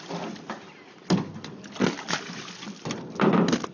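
Live fish sliding down a wet plastic tarp into a pond, slapping and splashing into the water in irregular bursts, loudest a little past three seconds in.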